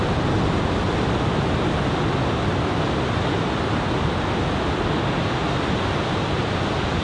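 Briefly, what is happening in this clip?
Ocean surf breaking and washing in, from chest-high typhoon swell.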